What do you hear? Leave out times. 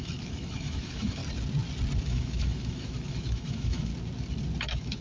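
Inside a car driving on a wet road in the rain: steady low rumble of engine and tyres with rain pattering on the car.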